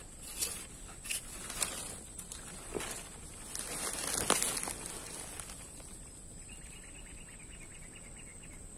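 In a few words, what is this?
insects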